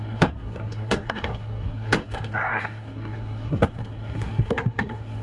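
Flat pry bar jabbing and levering at the waterlogged glove box of a sunken Ford Escort: a string of sharp knocks and cracks, about ten in all, several in quick pairs.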